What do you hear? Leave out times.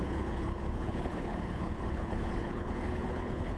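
Racing kart engine heard onboard from a low-mounted camera, its pitch climbing along each straight and dropping back for the corners several times, under heavy wind and track rumble.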